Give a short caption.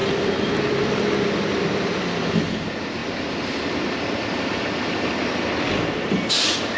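Heavy diesel truck running steadily, with a few short hisses.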